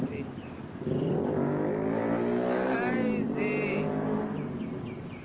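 A motor vehicle's engine accelerating on the street below, its pitch climbing for about two seconds, then easing off and fading.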